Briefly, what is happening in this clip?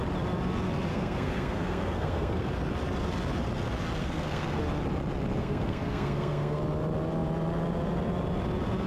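In-cockpit sound of an open-wheel formula race car running at race pace, with a heavy rush of wind noise on the microphone.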